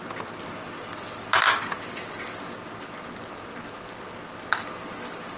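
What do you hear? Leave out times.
Metal kitchen tongs clinking while stirring noodles in soup in an aluminium foil tray.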